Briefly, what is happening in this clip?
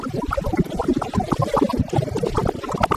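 Heavy rain and road spray spattering on a GoPro action camera on a motorcycle at highway speed: a loud, dense, irregular crackling patter.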